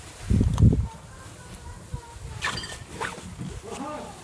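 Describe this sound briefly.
Pieces of bark and twigs being put by hand into a clear plastic tub: irregular bumps and light knocks against the plastic, with handling rustle close to the microphone.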